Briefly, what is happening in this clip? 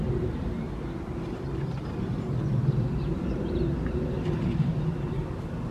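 Terracotta flowerpots being set down on clay saucers and a wooden tabletop.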